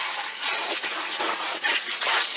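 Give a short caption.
Irregular scraping and crunching as rotten, waterlogged wood debris is dug out of a fiberglass boat hull by hand.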